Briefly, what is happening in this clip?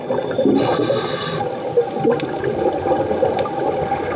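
Scuba regulator heard underwater.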